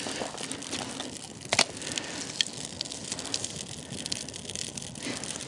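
Freshly lit birch bark and resinous spruce or fir twigs catching in a Firebox stove, crackling and popping steadily, with one louder snap about one and a half seconds in.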